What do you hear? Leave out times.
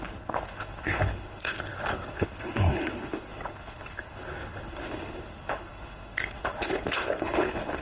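Close-miked eating sounds: chewing with wet smacks and clicks of the lips and tongue, coming irregularly. The eater scoops efo riro vegetable soup off the plate with his fingers and licks them.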